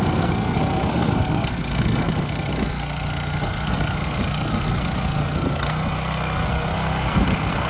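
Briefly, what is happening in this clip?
Small single-cylinder petrol engine (6.5 HP) of a 30-ton log splitter running steadily after an electric start, driving the hydraulic pump.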